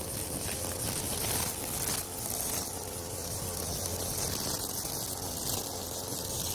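String trimmer cutting thick overgrown grass: a steady, harsh noisy whir without a clear engine pitch.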